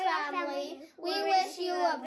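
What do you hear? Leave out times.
Children singing.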